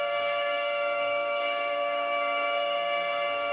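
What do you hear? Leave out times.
Federal Signal 3T22A three-tone outdoor warning siren sounding its full alert signal: a loud chord of several tones held steady, with no rise or fall in pitch.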